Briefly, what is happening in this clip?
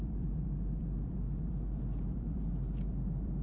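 Steady low drone of an Airbus A330-300's cabin in cruise flight, from the engines and the air rushing past the fuselage. Light paper rustles and ticks come over it now and then as leaflets and a magazine are handled.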